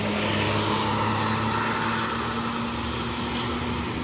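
Large intercity coach passing close by: a steady low engine drone with tyre and road noise, easing slightly towards the end.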